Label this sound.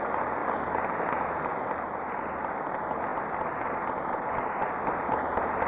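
applause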